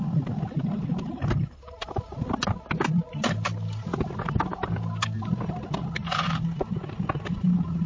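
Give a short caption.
Scattered clicks, knocks and rattles of parts and tools handled in a car's dashboard.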